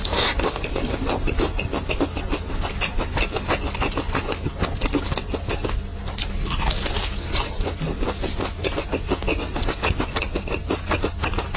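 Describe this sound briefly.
Close-miked biting and chewing of crispy, sauce-glazed fried chicken: a dense, continuous run of crunches and crackles.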